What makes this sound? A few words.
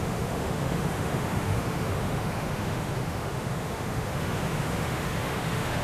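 noise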